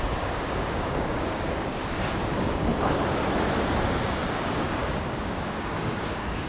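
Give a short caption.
Ocean surf washing and breaking against a rock ledge, with wind buffeting the microphone.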